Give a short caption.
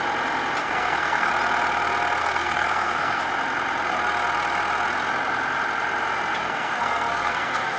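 Engine of a sugarcane grab loader running steadily as the machine drives up to a truck and raises a bundle of cane on its hydraulic grab arm, with a few sharp metal clanks.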